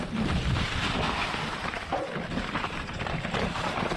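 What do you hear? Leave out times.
Wind buffeting the microphone on a downhill mountain bike, with tyres crunching over dry leaves and dirt and short rattles and knocks from the bike over bumps.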